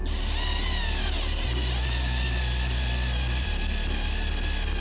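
Cordless drill boring a small hole through the sheet-metal top of a tool box. The motor's whine starts after a brief pause at the start, drops in pitch over the first second or so as the bit bites, then runs steadily.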